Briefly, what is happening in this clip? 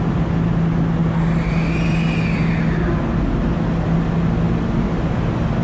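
Electric train running.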